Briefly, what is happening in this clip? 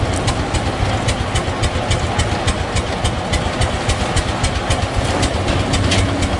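A model oilfield pumpjack running steadily, its drive giving a low engine-like hum with fast, regular ticking.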